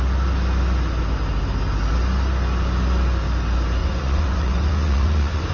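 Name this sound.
vehicle engine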